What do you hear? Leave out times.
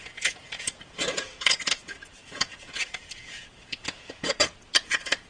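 UpLula pistol magazine loader pressing down a compact 1911 magazine's follower as .45 ACP cartridges are slipped in one after another.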